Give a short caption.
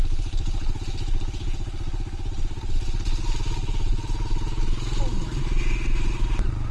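Kawasaki KLX 140L dirt bike's single-cylinder four-stroke engine running steadily at trail-riding throttle, heard from on the bike.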